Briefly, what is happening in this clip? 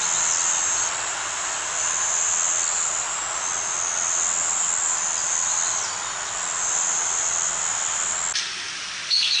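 Insects trilling in a field.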